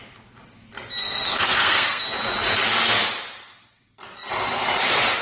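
Cordless drill-driver run twice, each time spinning up and then winding down, as it drives the 10 mm screws of the hood latch tight.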